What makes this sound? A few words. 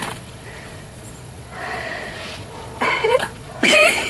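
toddler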